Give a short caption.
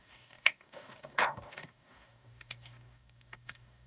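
Clear photopolymer stamp and other plastic stamping supplies being handled.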